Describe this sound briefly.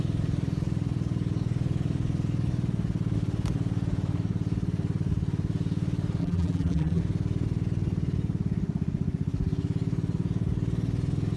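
Small boat engine running steadily at one even speed, a low, unchanging hum.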